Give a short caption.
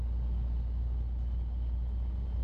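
Spits barge's diesel engine running with a loud, steady low rumble, its engine speed changing several times while the barge is manoeuvred through a lock chamber. A few short clicks stand out over it.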